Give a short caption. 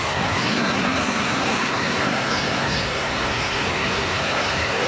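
Outdoor street ambience.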